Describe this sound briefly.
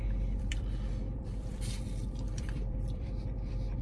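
Biting and chewing a crunchy fried seitan chicken finger, with scattered crisp crunches, over a steady low hum in a car's cabin.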